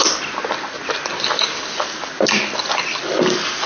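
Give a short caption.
Close-miked chewing and biting of thin pancakes: many small wet mouth clicks and smacks scattered throughout.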